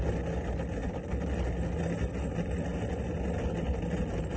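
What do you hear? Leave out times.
Unpowered downhill cart rolling along an asphalt track: a steady, loud rumble of the wheels on the tarmac mixed with rushing air on the rider-held microphone.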